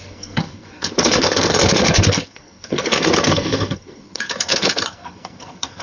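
Sewing machine stitching a seam in three short runs of rapid needle clicks, each about a second long, with a few single clicks between the runs and near the end.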